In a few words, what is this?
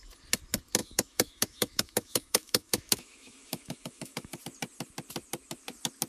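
knife scraping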